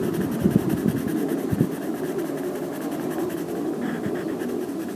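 Coloured pencil scribbling back and forth on paper in steady short strokes: a Winsor & Newton pencil laying down colour.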